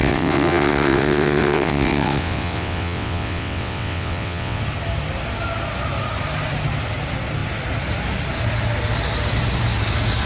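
Big old American sedans' engines as they drive slowly past. The first car accelerates with a rising engine note that drops away about two seconds in, then a lower steady engine rumble follows as the next cars roll by, over crowd noise.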